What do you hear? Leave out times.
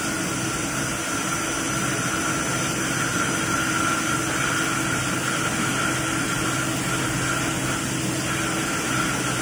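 Hirung EL75LL CNC lathe turning a metal workpiece: a steady machining noise from the running spindle and cutting tool.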